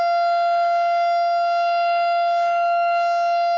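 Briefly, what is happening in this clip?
Federal Signal STH-10 outdoor warning siren sounding a loud, steady alert tone held at one pitch, heard from about 120 feet.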